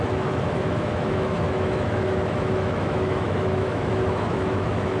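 EF81 electric locomotive standing at the platform with its equipment humming steadily, mixed with the general noise of a crowded station platform. A tone repeats in short, even pulses over the hum.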